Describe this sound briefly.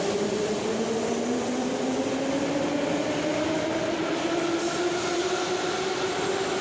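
Moscow metro 81-717/714 ('Nomernoy') train pulling out of the station.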